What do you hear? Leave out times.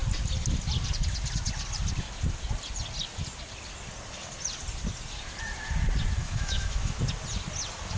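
Outdoor wind rumbling and buffeting on the microphone.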